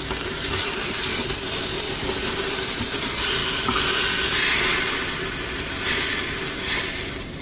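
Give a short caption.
Chicken breasts sizzling in the hot inner pot of an Instant Pot on sauté. The sizzle swells and eases, with a few light clicks.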